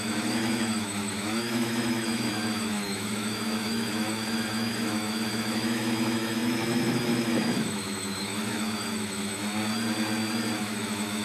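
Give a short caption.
Tricopter's electric motors and propellers buzzing close up, heard from a phone mounted on the craft. The pitch wavers up and down with throttle changes and drops briefly a few times before climbing back, with a thin steady whine above it.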